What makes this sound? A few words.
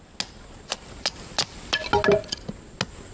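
wood chopping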